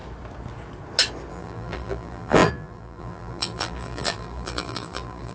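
Stainless-steel espresso gear, a portafilter and a metal dosing cup, clinking as they are handled: a sharp metallic clink about half a second in and a louder one near the middle, then a few light ticks. Near the end comes a quick rattle of many small clicks as the dosing cup is set on the portafilter and the grounds are emptied into the basket.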